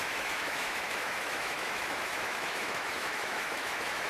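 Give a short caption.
Audience applauding: a loud burst of clapping that starts at once and holds steady.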